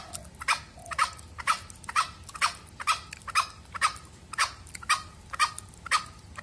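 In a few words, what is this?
junglefowl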